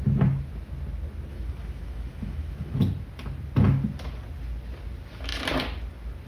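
Banana-plug test leads being pushed into and pulled from jacks on a wiring panel: several sharp clicks and knocks, the loudest about three and a half seconds in, and a brief rustling scrape of the leads a little before the end.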